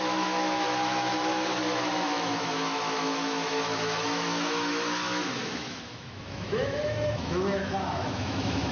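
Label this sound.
pulling tractor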